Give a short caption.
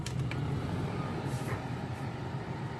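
Small tabletop extractor hood's fan running at its highest speed, a steady whirr with a low hum.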